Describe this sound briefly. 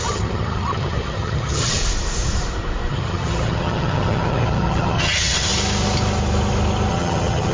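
Diesel engine of an 8x8 off-road trial truck working under load on a climb, a steady low rumble.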